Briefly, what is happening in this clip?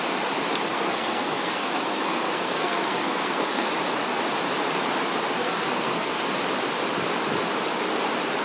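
The Virgin River's shallow rapids rushing over rocks: a steady, even wash of flowing water.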